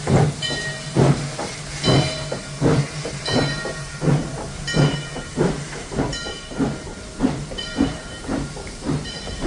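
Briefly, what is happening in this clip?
Steam locomotive No. 2023 venting steam with a loud hiss and giving two short whistle toots, the usual signal that it is about to move off. After another hiss it starts pulling away.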